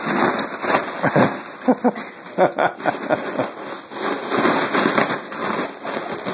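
Crinkling and crackling of a foil balloon as a small dog bites and paws at it, a quick run of irregular crackles with a sharper crack about two and a half seconds in.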